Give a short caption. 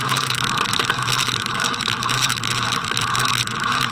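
Bicycle riding over packed snow, heard through a camera mounted on the bike: a steady rumble and hiss of tyres and road vibration.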